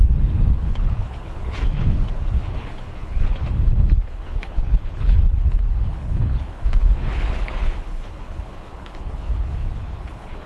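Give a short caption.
Wind buffeting the microphone with a low rumble throughout.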